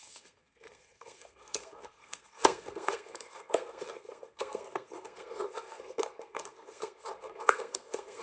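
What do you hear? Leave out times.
Packaging being handled and torn during unboxing.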